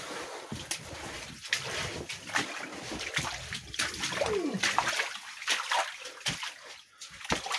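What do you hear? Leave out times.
Wading footsteps splashing and sloshing through shallow water on a mine tunnel floor, an irregular run of splashes that goes on throughout.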